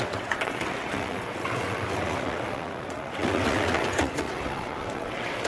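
Foosball table in play: sharp clacks of the ball striking the plastic players and the table, with the rods sliding in their bearings, over a steady background noise. The noise is loudest a little past halfway.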